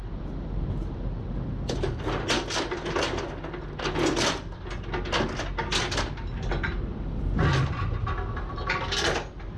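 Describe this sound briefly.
Irregular knocks and clanks of hand work on a steel log bunk resting on a flatbed trailer's wooden deck, over a steady low rumble.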